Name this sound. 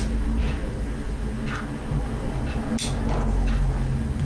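click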